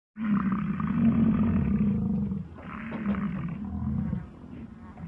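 A bull bellowing, in two long calls of about two seconds each, then a weaker third that cuts off at the end.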